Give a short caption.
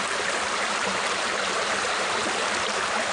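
Steady rushing of a stream flowing over stones.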